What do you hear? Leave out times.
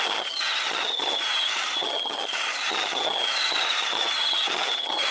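Fireworks going off.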